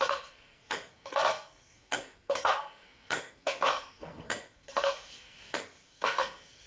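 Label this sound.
ping pong ball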